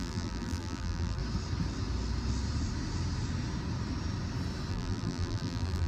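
Steady road and wind noise inside a moving car with the driver's window down, a constant low rumble under a rushing hiss.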